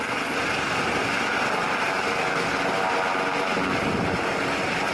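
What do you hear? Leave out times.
AgustaWestland AW189 twin-turbine helicopter flying overhead just after lift-off: a loud, steady whine of turbines and beat of main rotor.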